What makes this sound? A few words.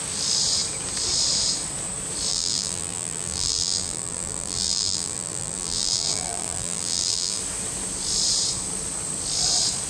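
insects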